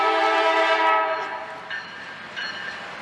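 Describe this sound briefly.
Norfolk Southern freight diesel locomotive's air horn sounding a chord of several tones.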